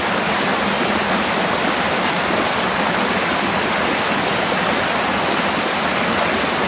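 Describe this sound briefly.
Mountain stream pouring over rock slabs in a small cascade: a steady, even rush of water.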